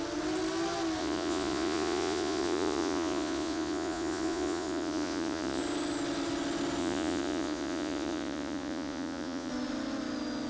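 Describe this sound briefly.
Brushless motors and 6-inch props of a Ridgeback 280 FPV racing quadcopter, heard up close from its onboard camera.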